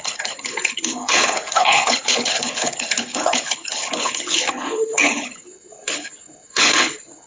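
Raw egg being beaten in a ceramic plate with a metal utensil: rapid clinking and scraping of metal on the plate for about five seconds, then a few separate clinks and knocks.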